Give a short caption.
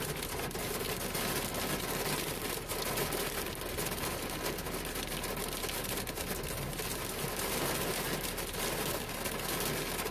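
Steady, heavy rain pelting a car's windshield and roof, heard from inside the car.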